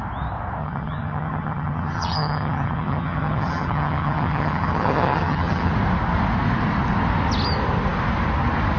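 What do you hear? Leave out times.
Small bird giving sharp, high, downward-sweeping chirps.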